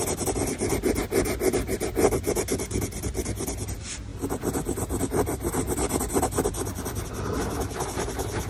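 Prismacolor coloured pencil scratching over textured cartridge paper in quick, short back-and-forth strokes, faint, with a brief pause about three and a half seconds in.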